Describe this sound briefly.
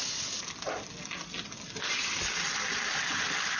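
Meat stir-frying in a hot iron wok.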